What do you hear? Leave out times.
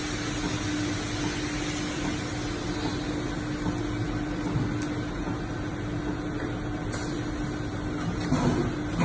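Lagun L-1000 vertical machining center running behind its closed door: a steady hum with one constant tone.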